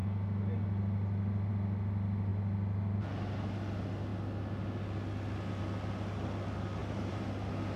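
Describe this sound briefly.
Outdoor ambience of a vehicle camp, made of several spliced pieces that change abruptly. A steady low engine hum runs throughout, with vehicles moving, and a run of light clicks in the latter part.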